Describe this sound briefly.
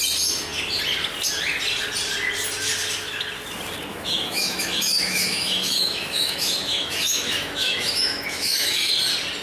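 Many caged birds chirping and squawking at once, a dense, unbroken run of short overlapping calls.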